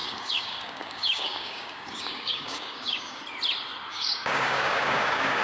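A bird calling in repeated short, high, downward-sweeping chirps, about one every second, over faint early-morning background. About four and a half seconds in, a loud steady rushing noise cuts in abruptly and covers the calls.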